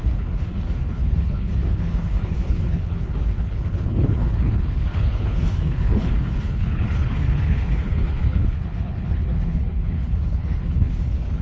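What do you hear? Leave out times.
1949 Field Marshall Series 2 tractor's 5.1-litre single-cylinder two-stroke diesel engine running steadily at idle, a dense, fast low beat.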